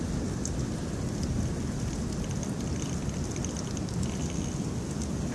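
Steady snowstorm ambience: a low, uneven rumble of wind on the microphone under a faint high hiss with light scattered ticking of falling precipitation.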